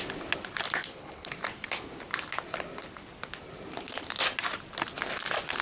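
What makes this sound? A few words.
foil wrapper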